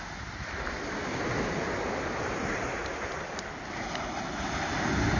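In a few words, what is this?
surf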